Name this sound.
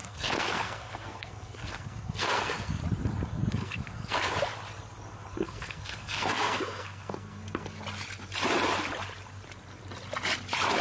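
water splashing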